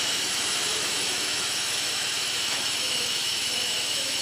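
A 1000 mm bubble film making machine running, a steady mechanical noise with a few steady high-pitched whines over it.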